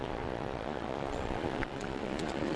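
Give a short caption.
Steady rush of a swollen river running fast over rocks, close to the microphone, with a few faint clicks.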